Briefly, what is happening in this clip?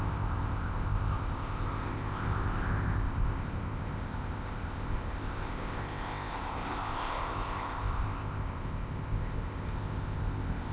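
A car driving slowly in dense traffic, heard from inside the cabin: a steady low engine and road rumble that swells up and falls back several times.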